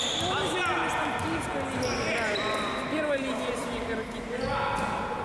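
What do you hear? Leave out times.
A basketball dribbling and bouncing on a gym floor during a game, with players' voices echoing in a large hall.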